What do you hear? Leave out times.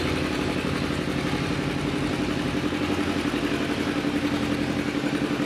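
Two-cylinder John Deere tractor engine working steadily under load as it drags a weight-transfer sled through dirt.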